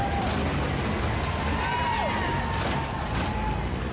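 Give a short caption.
Off-road race truck engine running, a steady low rumble.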